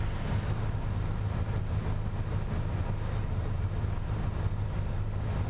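Piper PA-28 Warrior III's four-cylinder Lycoming engine and propeller droning steadily, heard inside the cabin, at descent power with the carburettor heat on.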